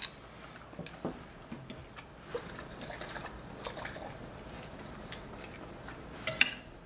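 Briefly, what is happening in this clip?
Steak knives and forks clinking and scraping on ceramic plates as thick ribeye steaks are cut, with sharp clinks at irregular times.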